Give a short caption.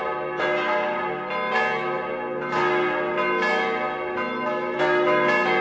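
Bronze church bells cast in 1949 by Petit & Gebr. Edelbrock, swinging and ringing close up in the belfry.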